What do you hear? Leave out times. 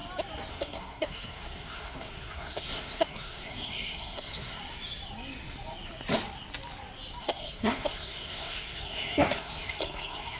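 Two pigeon squabs on the ground: scattered sharp taps and brief wing flutters, with faint high chirping throughout.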